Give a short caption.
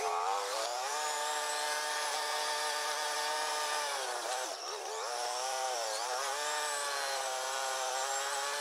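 Quad bike engine heard from on board, its pitch rising and falling again and again as the throttle is opened and closed over rough trail.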